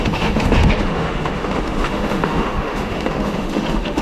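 Mountain bike rolling down a rocky trail: tyres crunching and rumbling over stone and gravel while the bike rattles with many small knocks, with a louder knock about a second in.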